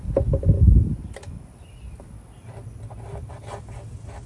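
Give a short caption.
Cleaver cutting raw stingray wing on a plastic cutting board: a run of small clicks, scrapes and taps as the blade slices the flesh and cartilage and meets the board.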